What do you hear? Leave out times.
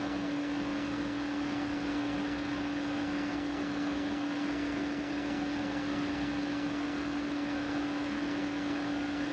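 Backhoe loader's diesel engine running steadily at a constant speed, with an even, unchanging hum.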